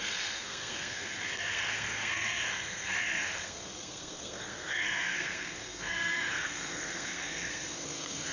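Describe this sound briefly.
Birds calling over and over.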